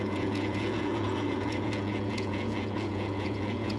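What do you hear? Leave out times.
Bench drill press running steadily with a low motor hum while its twist bit bores a hole into the housing of an old Makita electric drill, with scratchy cutting noise.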